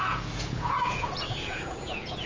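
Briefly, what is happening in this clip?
Chickens clucking and a rooster crowing, with small birds chirping in between.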